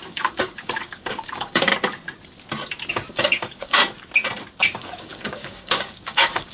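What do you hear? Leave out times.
Clinks and scrapes of an enamel bowl scooping from a large metal cooking pot, with hens clucking in the background.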